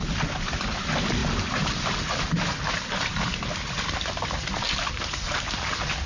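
Horse walking through mud and standing water on a rain-soaked dirt trail, its hooves squelching and splashing irregularly, with one sharper knock about two seconds in.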